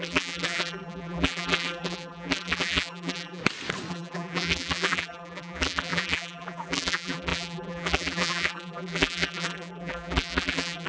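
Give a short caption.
Hungarian karikás herdsman's whips being cracked in rhythmic whip-cracking (csergetés).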